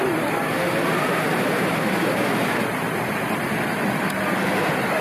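Steady outdoor background noise, an even rushing hiss, with a faint low hum that comes in partway through.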